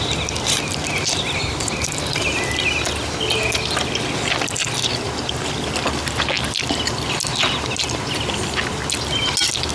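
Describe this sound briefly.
Instant ramen noodles being slurped and eaten, with chopsticks clicking against the bowl.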